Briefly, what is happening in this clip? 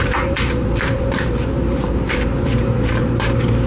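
A tarot deck being shuffled by hand.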